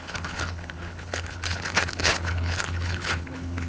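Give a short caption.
Plastic wrapping around a new pleated cabin air filter crinkling and crackling as it is opened and pulled off by hand, in irregular bursts.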